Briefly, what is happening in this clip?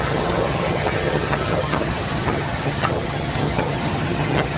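Merchant Navy class 4-6-2 steam locomotive no. 35006 passing slowly, steam hissing steadily.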